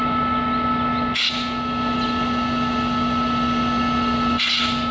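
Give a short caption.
CSR U20 diesel-electric locomotive running with a steady engine hum as it hauls a train of oil tank wagons.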